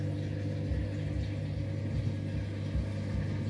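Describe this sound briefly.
Front-loading washing machine running with its drum turning through foamy water: a steady motor hum with water sloshing.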